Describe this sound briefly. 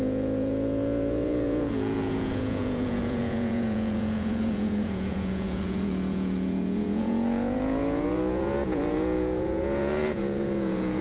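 KTM 890 Duke R's parallel-twin engine heard from onboard while riding, its pitch climbing and falling repeatedly as the rider accelerates, shifts gears and rolls off into bends, over steady wind rush.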